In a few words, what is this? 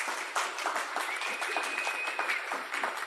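applause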